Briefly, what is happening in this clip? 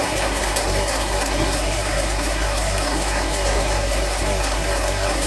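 Brushed drive motor of a Midea front-load washing machine running, its carbon brushes sparking.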